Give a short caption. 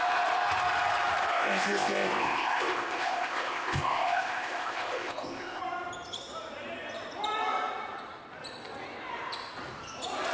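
Live gym sound of a basketball game: a ball bouncing on the hardwood court under players' and spectators' voices, echoing in the hall.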